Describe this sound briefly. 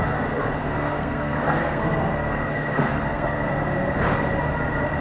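Steady motor rumble with a constant high whine, and faint scattered clicks.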